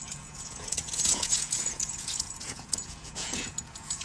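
Metal tag and leash clip on a dog's collar jingling as the dog moves about, louder from about a second in.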